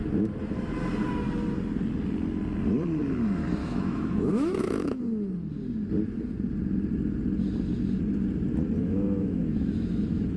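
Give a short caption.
Motorcycle engine running steadily on the road.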